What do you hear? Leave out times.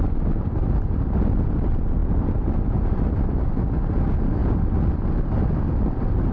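Steady wind rush on the microphone of a motorcycle riding at road speed, mixed with engine and road noise.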